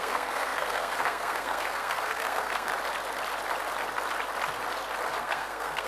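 Audience applause: many people clapping together in a dense, steady patter that tapers off near the end.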